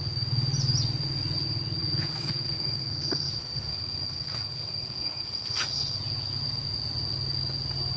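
A steady high-pitched insect trill that does not break, over a low rumble, with a few faint short chirps and several faint clicks.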